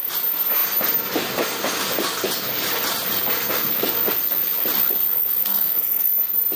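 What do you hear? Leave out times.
Container wagons of a freight train clattering past over the rails.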